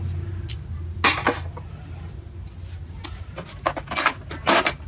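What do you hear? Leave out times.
Scattered sharp metallic clicks and clinks of hand tools and small metal parts being handled while a small gear-motor assembly is put together by hand.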